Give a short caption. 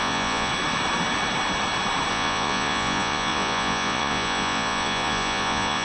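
Steady room noise: an even hiss with a few faint, steady high-pitched whines, unchanging throughout.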